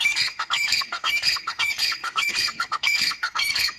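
Grey francolin calling loudly: a sudden start, then a fast, rhythmic run of high repeated call phrases, about two a second.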